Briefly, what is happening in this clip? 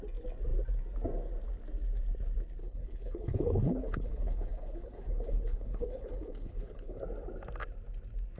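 Underwater sound picked up through a camera's waterproof housing.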